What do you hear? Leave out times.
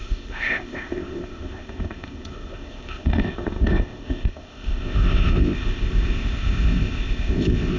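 Wind buffeting a skydiver's helmet-camera microphone during a descent under an open parachute canopy.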